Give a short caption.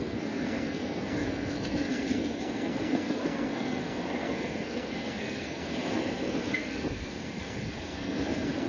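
Freight train of Eaos open wagons passing close behind an ET42 twin-section electric locomotive, its wheels running on the rails in a steady loud rolling noise.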